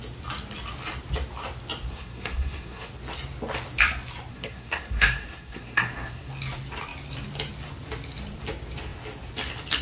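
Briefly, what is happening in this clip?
Close-miked eating: chewing and wet mouth sounds of fried rice, with a spoon scraping and clicking against a plastic plate. Many short irregular clicks throughout, a few louder ones.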